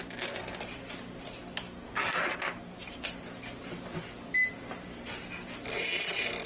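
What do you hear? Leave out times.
Hard plastic clicks, knocks and metallic clinks of AA batteries being fitted into a Hubsan quadcopter's handheld transmitter and its battery cover handled: a long series of separate sharp knocks and rattles.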